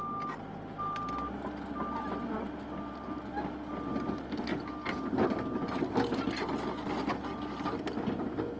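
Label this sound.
excavator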